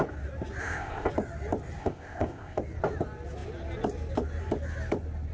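Large fish-cutting knife chopping a trevally fillet into chunks on a chopping block: sharp, quick chops at an uneven pace of about three a second.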